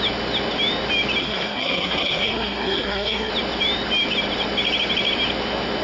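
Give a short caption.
Chirping bird cat toy playing its birdsong.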